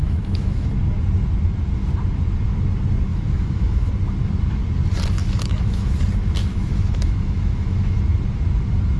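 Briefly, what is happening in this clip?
Steady low rumble of an airliner cabin in flight, with a few short clicks and rustles of small items being handled.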